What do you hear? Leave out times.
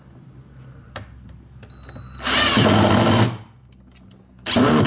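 Cordless drill driving long screws through a wooden shelf bracket into the wall, in several runs.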